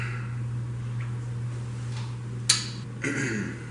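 A steady low hum, with one sharp click about two and a half seconds in and a brief faint voice near the end.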